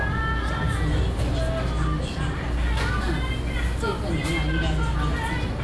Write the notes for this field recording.
In the convenience store inside, Binaural recordings, Sony PCM D50 + Soundman OKM II